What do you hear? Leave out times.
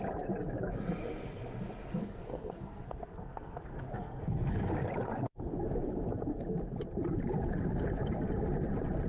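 Underwater sound at a scuba diver's camera: a steady rumble of water noise.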